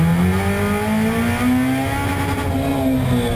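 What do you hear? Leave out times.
Race car engine heard from inside the cabin, pulling hard on a time-attack run: its pitch rises and falls again and again as the driver accelerates and lifts for the corners.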